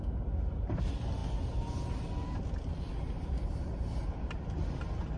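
Car running, heard from inside the cabin: a steady low rumble, with a single knock just over half a second in.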